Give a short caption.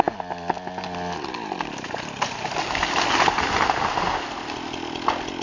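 A chainsaw running at full throttle in the felling cut.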